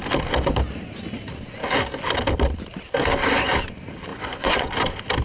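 Plastic sled sliding and scraping over snow, a rough rushing hiss broken by many irregular knocks and bumps as it jolts along.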